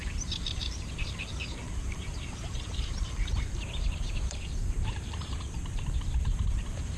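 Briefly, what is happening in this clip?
Outdoor riverside ambience: birds chirp on and off in short clusters over a steady low rumble.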